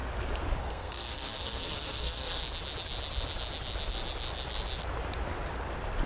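An insect trilling: a steady, high-pitched buzz that starts about a second in and stops abruptly about four seconds later, over a low steady rumble.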